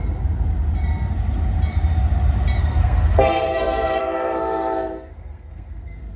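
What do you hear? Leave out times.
Norfolk Southern diesel freight locomotives approaching over a low rumble.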